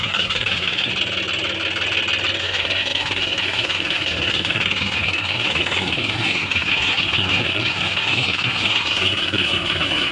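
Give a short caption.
John Deere 5050D tractor's three-cylinder diesel engine running steadily while it carries a loader bucket on chains.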